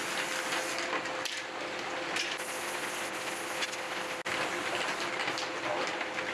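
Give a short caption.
Paint spray gun spraying a metal generator housing.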